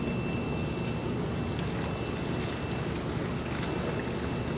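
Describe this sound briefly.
Steady rush of water around shiner holding tanks.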